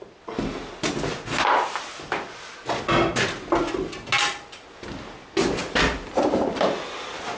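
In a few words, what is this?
sweeping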